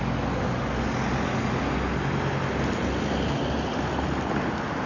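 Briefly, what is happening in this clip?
Road traffic at the level crossing: a vehicle engine's low steady drone with road noise.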